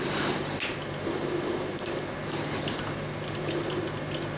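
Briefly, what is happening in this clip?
Light metallic clicks and ticks of a lock pick and tension wrench working the rotating pins of a Medeco Original six-pin cylinder. The clicks are scattered.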